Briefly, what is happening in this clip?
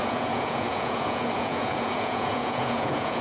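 A London Underground Central line 1992 Stock train running at speed, heard from inside the carriage. Wheels rumble steadily on the rails under a constant whine of steady tones.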